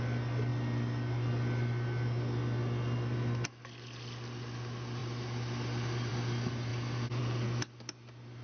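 Self-serve soda fountain pouring soda into plastic cups: a steady rushing pour over a loud, steady machine hum. The sound breaks off suddenly twice and picks up again.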